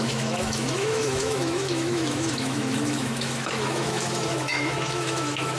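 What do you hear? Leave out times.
Battered pieces deep-frying in hot oil in a pot, sizzling steadily.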